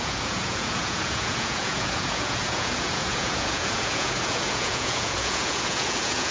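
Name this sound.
ambient noise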